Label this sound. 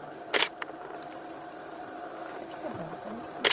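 camera shutter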